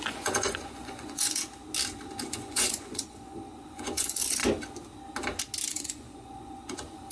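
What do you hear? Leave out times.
Small ratchet wrench clicking in short bursts as it tightens the nuts that clamp a plastic bushing to a 3D printer's bed carriage. Light metal clinks come between the bursts, over a faint steady hum.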